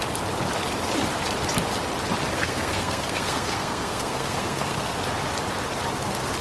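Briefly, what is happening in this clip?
Steady patter of light rain, with the odd sharper drop standing out now and then.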